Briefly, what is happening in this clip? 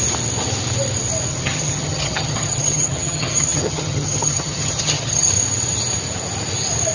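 Steady, faint, high-pitched chirring of insects in the undergrowth, with a few faint clicks from the brush.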